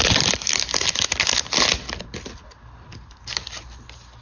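Foil trading-card pack crinkling and tearing open for about two seconds, then much quieter, with a few light clicks as the cards inside are handled.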